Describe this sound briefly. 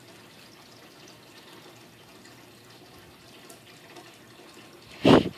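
A cat licking its fur and paw: faint, wet licking sounds.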